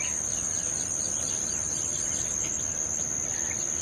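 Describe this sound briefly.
Steady high-pitched drone of insects, the loudest sound throughout.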